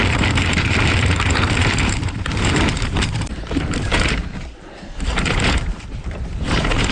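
Wheelchair rolling over a rough dirt-and-gravel path, a continuous low rumble of wheels and chair-mounted microphone shake, easing off briefly about four and a half seconds in as it reaches the crossing gate.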